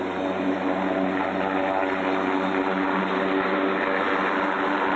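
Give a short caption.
Single-rotor helicopter flying overhead under load, an air-conditioning unit slung beneath it on a long line.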